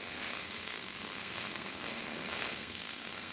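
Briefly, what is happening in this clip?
Electric welding arc running one continuous bead on heavy steel plate, an even crackling hiss.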